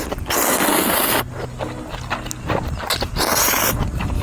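Two loud slurps of cold noodles, the first just under a second long and the second shorter, near the end.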